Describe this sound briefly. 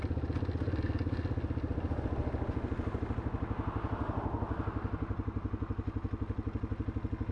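2006 Arctic Cat 500 ATV's single-cylinder four-stroke engine running while riding.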